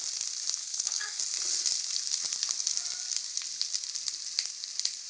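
Chopped red onions frying in hot oil in a pot with whole spices: a steady sizzling hiss dotted with crackles. It starts suddenly right at the beginning.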